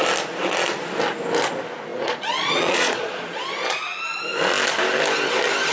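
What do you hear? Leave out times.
Sports-car engines revving in traffic with sharp throttle blips and rising revs.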